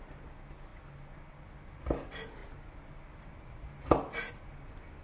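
Two single cuts of a cleaver through a bird's eye chilli, striking the wooden cutting board about two seconds apart.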